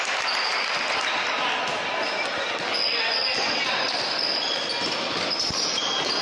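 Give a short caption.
Basketball game sounds in a sports hall: a ball bouncing on the court, short high sneaker squeaks, and players and spectators shouting and calling throughout.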